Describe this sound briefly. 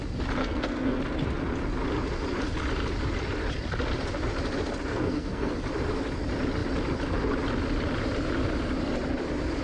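Mountain bike riding fast down a dirt trail: steady wind rush and tyre rumble, with occasional knocks and rattles as the bike hits bumps.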